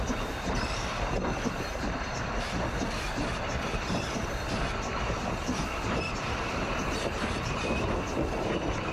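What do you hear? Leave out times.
Steel driving wheels of the narrow-gauge steam locomotive D&RGW 491 rolling on the rail through a constant curve, heard close at the wheel: a steady rolling rumble with faint high squealing tones and occasional clicks from wheel and flange against the rail.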